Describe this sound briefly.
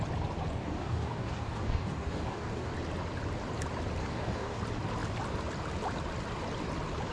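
Shallow creek water running steadily over rocks in a riffle.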